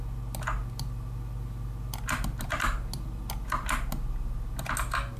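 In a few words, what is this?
computer mouse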